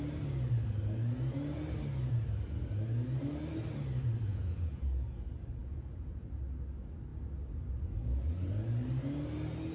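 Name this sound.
car engine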